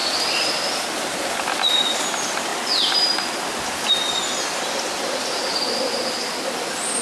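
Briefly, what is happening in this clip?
Riverside ambience.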